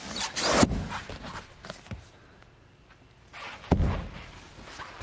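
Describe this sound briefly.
Hinged cushioned seat lids on pontoon-boat lounge couches being lifted and dropped shut to show the storage beneath.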